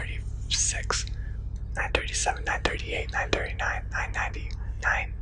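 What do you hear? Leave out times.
A man whispering numbers one after another, counting aloud in the nine hundreds, with a steady stream of short whispered words and crisp 's' sounds.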